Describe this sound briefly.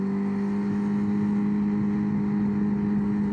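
Burnout in a BMW E36 with the 1.8-litre four-cylinder engine, done to finish off worn tyres.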